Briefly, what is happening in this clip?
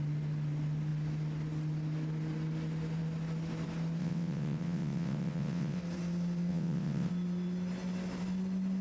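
Rolls-Royce Trent 7000 jet engines of a taxiing Airbus A330-900 running.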